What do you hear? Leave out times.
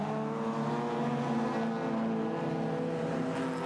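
Rallycross cars of the over-1600 cc class racing past with their engines held at high revs.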